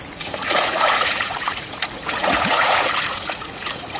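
Kayak paddle blade slapping and pressing on the water during low braces. A few soft splashes, about 0.5, 2 and 2.3 seconds in, sound over faint water trickle.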